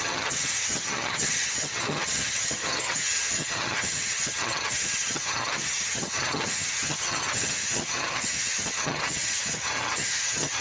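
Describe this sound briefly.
Automatic band saw sharpening machine grinding a wide sawmill band saw blade tooth by tooth. The grinding wheel bites into steel in a steady, even rhythm, one stroke per tooth as the blade is indexed forward, over the steady hum of the machine's motor.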